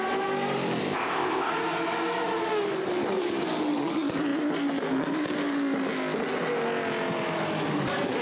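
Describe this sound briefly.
Judd GV4 4.0-litre V10 of a 2001 Dallara SP1 racing prototype at high revs, the engine note repeatedly rising through the gears, dropping at each upshift and falling as it passes and brakes. Other race cars' engines are heard alongside it.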